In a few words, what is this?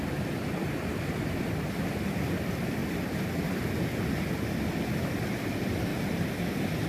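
river rapids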